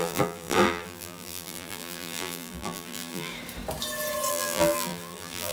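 Kitchenware knocking on the counter: two sharp clacks about a second apart near the start, then quieter handling and faint clinks of dishes and utensils.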